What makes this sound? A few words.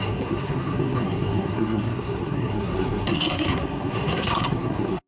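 bricks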